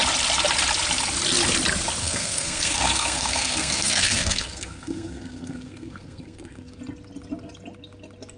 Maribor, Slovenia, Slomškov trg - Kitchen sink jam
"Playing" the kitchen sink - pouring the water out of the tap, etc.